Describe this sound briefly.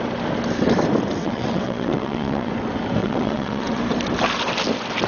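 Small fishing boat's engine running with a steady hum, under wind on the microphone and water washing against the hull.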